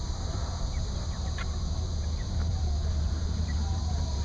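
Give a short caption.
Chickens clucking faintly now and then, over a steady high hiss.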